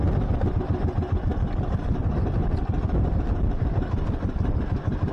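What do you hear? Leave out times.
Small outrigger boat's engine running steadily and loudly close by, with water splashing along the hull.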